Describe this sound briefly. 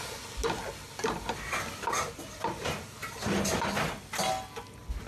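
Wooden spatula stirring morel mushrooms in a stainless steel pot, with irregular scrapes and taps against the pan.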